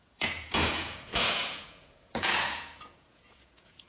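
Ball-peen hammer striking a metal bushing driver four times, each blow ringing briefly, driving the old bushing out of a Turbo 400 transmission's front pump.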